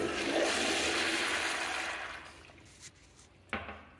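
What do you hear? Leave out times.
Commercial toilet's chrome flushometer valve flushing.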